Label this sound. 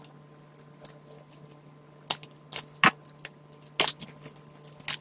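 roots and soil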